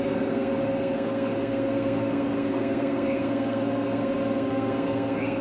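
Fishing boat's engine and deck machinery running steadily: a constant hum of several steady tones, with two faint short squeaks in the second half.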